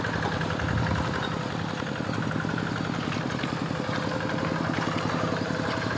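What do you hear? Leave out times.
Two-wheel hand tractor's single-cylinder diesel engine running steadily at an even idle-like speed.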